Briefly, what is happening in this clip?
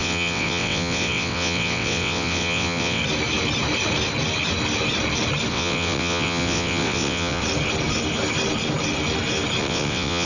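Slitting saw on a belt-driven horizontal milling machine cutting metal: a steady high-pitched ringing squeal of the teeth over the clatter of the mill and its line-shaft belting.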